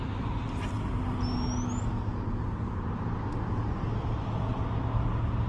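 Steady low outdoor rumble, of the kind distant road traffic makes, with a short rising chirp about one and a half seconds in.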